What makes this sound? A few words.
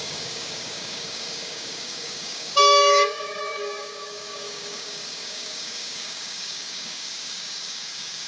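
train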